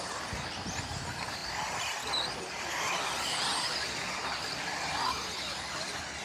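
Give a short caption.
Several 1/10-scale electric four-wheel-drive off-road RC buggies racing, their motors whining in overlapping rising and falling pitches as they accelerate and brake.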